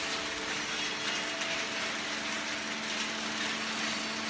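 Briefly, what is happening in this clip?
Fully automatic horizontal hydraulic baler running: a loud, steady machine noise with an even hum from its hydraulic power unit and motor.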